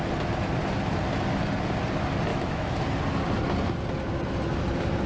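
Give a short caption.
Medium bus engine running steadily with road and tyre noise, heard from inside the cabin as the bus drives, the engine note shifting now and then.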